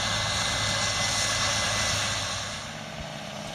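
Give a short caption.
Harvest machinery running: a Case IH 8010 combine harvester and tractor engines droning, the sound changing abruptly several times.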